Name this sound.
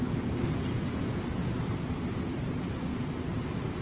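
background noise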